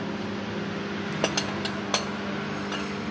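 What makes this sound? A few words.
wrench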